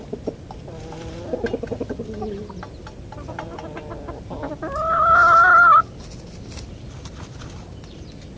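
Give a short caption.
Chickens clucking softly.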